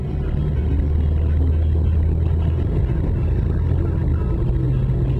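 Car driving along a street, heard from inside the cabin: a steady low engine and road drone, with one sharp click just after the start.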